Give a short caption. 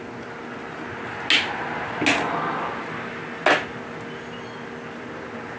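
Tile nippers snapping bits off porcelain tile: about ten sharp cracks, some in quick pairs, scattered through the stretch. Softer rustling of tile pieces being handled on a towel comes in between.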